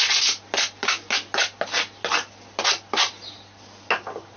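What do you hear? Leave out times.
Small sawn wooden pieces being sanded by hand.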